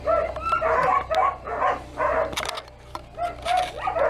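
Small dogs barking and yipping during rough play, a quick series of short high-pitched calls at about two a second.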